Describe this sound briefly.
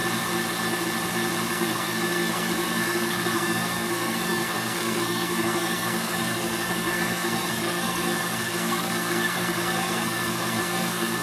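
KitchenAid stand mixer whipping Italian meringue, a steady motor hum with a constant whine.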